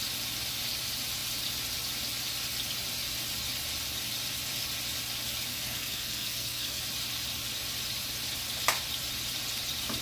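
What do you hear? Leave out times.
Steady sizzle of food frying in hot grease on the stove.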